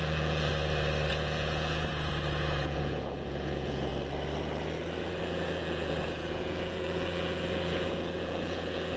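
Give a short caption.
Challenger MT765B rubber-tracked tractor's diesel engine running steadily under load while pulling a seven-furrow plough through the soil.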